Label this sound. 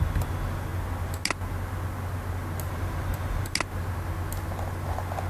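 computer mouse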